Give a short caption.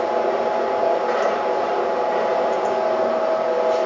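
Stainless-steel potato-chip processing machine running with a steady electric motor hum and a constant whining tone, with a few faint ticks.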